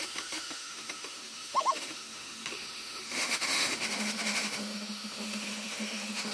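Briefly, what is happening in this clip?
Moulinex electric hand mixer running, its beaters working cake batter in a plastic bowl.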